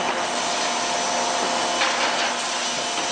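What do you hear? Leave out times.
CNC forging hammer and forge-shop machinery running with a loud, steady mechanical noise, with a few sharp knocks as hot steel is worked under the hammer.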